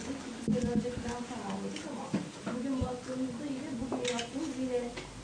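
A person speaking in a room, with scattered light clicks and clinks of china and cutlery at a laid table.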